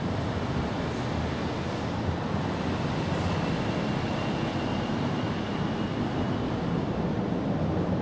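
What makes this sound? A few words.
background noise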